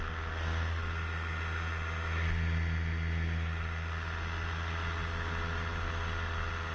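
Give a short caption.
Paramotor engine and propeller during a touch-and-go landing.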